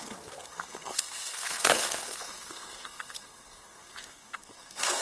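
Water sloshing and splashing as a person wades through a shallow pond and moves slabs of thin broken ice, with scattered light clicks and knocks. The loudest splash comes about two seconds in, and another near the end.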